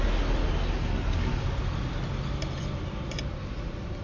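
A road vehicle passing close by, a low rumble that is loudest at the start and then fades. A few light clinks of a metal spoon against a plate come near the end.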